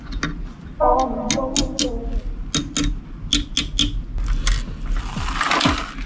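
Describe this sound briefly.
Small, sharp clicks and taps of a metal precision screwdriver and fingers on the plastic chassis and suspension parts of a 1/10-scale RC truck, coming irregularly, a dozen or more.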